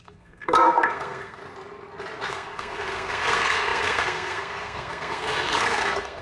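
Car jack being fetched and moved: a sharp metal clang under a second in, then several seconds of continuous metallic rattling and scraping that swells twice.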